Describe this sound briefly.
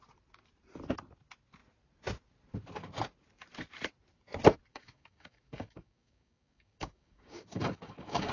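Plastic makeup cases and compacts clicking and knocking together as a hand rummages through a container of makeup: irregular clatter throughout.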